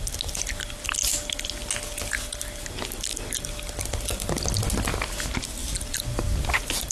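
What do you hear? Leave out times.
Long fingernails tapping and drumming on a hard floor close to the microphone: a dense run of quick, irregular clicks, with wet mouth clicks mixed in. A faint steady hum sits underneath.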